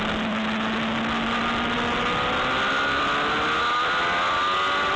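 Onboard sound of a sport motorcycle engine on a race track, under a loud rush of wind. The engine note holds steady, then climbs gradually from about two seconds in as the bike accelerates out of a corner.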